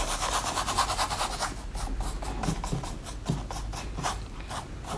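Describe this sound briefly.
Flat paintbrush scrubbing acrylic paint across a canvas: faint, scratchy rubbing of the bristles in repeated strokes.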